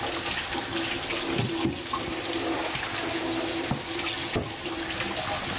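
Kitchen tap running into the sink while hands are washed under it: a steady rush of water with a low hum through it and a few light knocks.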